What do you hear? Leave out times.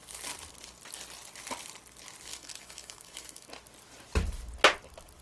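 Close-miked eating noises: scattered crinkles and crackles as a plastic-gloved hand handles fried chicken.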